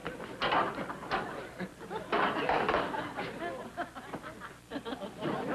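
Studio audience laughing in uneven bursts that rise and fall.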